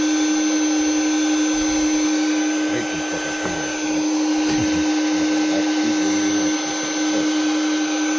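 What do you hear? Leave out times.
A small electric motor or fan whining steadily at a constant pitch, over a hiss.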